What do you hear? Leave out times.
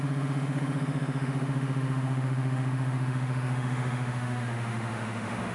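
Class 55 Deltic diesel locomotive's Napier Deltic two-stroke engines running with a steady low throb as it rolls slowly past.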